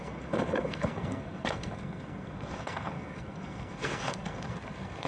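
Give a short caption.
Footsteps picking over rubble and scattered debris: irregular crunches and knocks with no steady rhythm.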